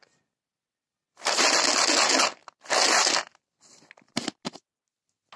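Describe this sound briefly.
Roasted peanuts rattling and clattering as they are poured between a plastic jar and a bowl, in several separate bursts.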